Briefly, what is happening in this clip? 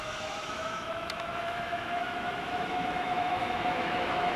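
Keikyu 600 series electric train pulling away from a platform. Its VVVF inverter traction motors give several rising whines as it accelerates, growing louder as the cars come past.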